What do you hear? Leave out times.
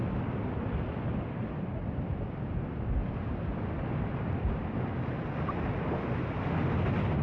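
Ocean surf and wind on the microphone.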